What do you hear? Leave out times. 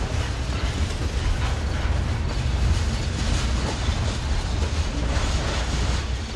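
Freight train cars rolling past close by: a loud, steady low rumble with the clicking and clacking of steel wheels on the rails.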